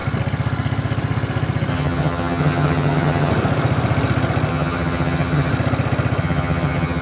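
Suzuki Smash's single-cylinder four-stroke engine running steadily at idle, an even rapid putter, while the battery's charging voltage is checked.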